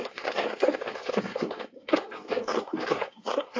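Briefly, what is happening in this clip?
Water splashing and sloshing as a collapsible ring-framed net trap is hauled up out of the pond at the side of a small boat.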